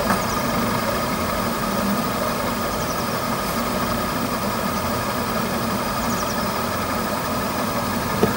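A steady low engine hum, like a vehicle idling, with a few faint high chirps and a single sharp click near the end.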